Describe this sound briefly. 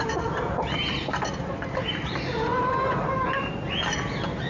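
Desi Golden Misri hens clucking in short, repeated calls as they feed.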